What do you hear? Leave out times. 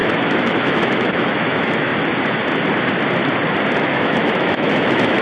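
Shallow river rapids rushing over rocks, a steady, unbroken noise of fast water.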